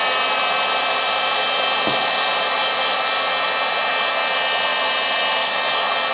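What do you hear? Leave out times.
Heat gun blowing steadily with a whirring fan whine as it shrinks heat-shrink tubing over a soldered cable joint.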